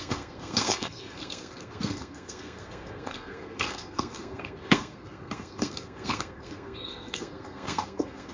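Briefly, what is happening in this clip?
Hands squishing and stretching a large mass of wet slime in a glass bowl: irregular wet pops, crackles and squelches as trapped air bursts from the slime.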